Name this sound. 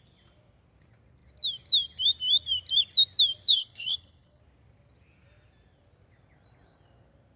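songbird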